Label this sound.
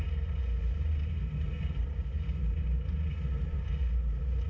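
boat engine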